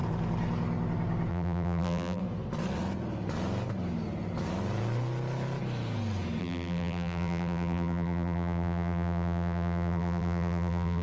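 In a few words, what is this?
diesel engine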